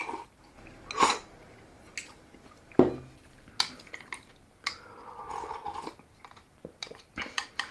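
Chopsticks clicking and scraping against bowls while eating rice and miso soup, with a heavier knock about three seconds in as a bowl is set down on the table, and soft eating noises between.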